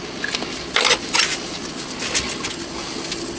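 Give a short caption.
Intermittent handling of a steel plane part on abrasive paper over a granite slab.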